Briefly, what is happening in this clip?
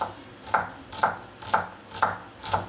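A cleaver chopping a red onion on a wooden cutting board.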